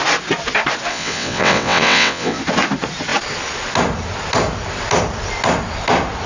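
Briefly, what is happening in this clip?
A hammer striking nails on the roof frame.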